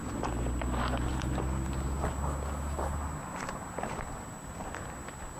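Footsteps on dry grass and brittle stalks, with scattered crackles and snaps, over a low rumble that stops about three seconds in.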